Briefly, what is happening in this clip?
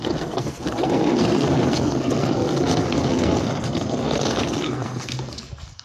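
Hard-shell suitcase wheels rolling over rough asphalt.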